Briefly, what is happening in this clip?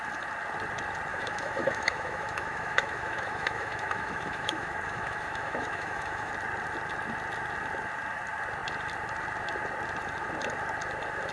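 Underwater ambience on a coral reef: a steady hiss with many small, irregular clicks and crackles, the crackle of snapping shrimp.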